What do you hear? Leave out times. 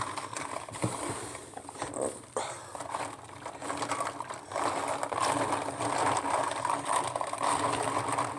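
Plastic lip gloss tubes and caps clattering and rattling against each other and the tub as a gloved hand swishes them through soapy water.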